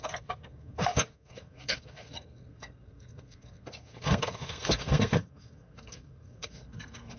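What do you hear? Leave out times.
Scattered metallic clanks, knocks and scrapes of a replacement blower motor and its mounting being handled and slid back into a water source heat pump's blower housing, over a faint steady low hum. The loudest knocks come late.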